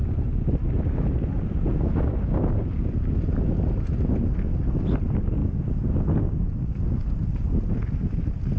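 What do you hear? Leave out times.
Wind buffeting the microphone of a rider-mounted camera on a mountain bike going downhill on a dirt trail: a steady, loud low rumble, with frequent short knocks from the bike over the rough ground.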